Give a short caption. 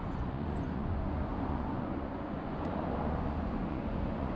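Steady road traffic noise, a dense low rumble of cars on the road and the elevated expressway overhead.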